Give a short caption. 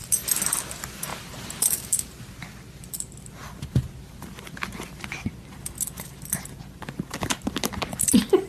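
Metal tags on a small dog's collar jingling and clinking in irregular bursts as the dog tugs and shakes its head, working to pull a toy out of a shoe.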